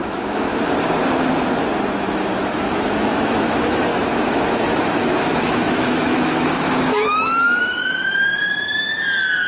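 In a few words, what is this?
siren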